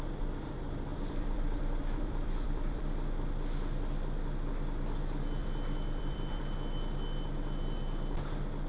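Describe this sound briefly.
Mercedes-Benz Citaro city bus's diesel engine running steadily while the bus stands at a stop.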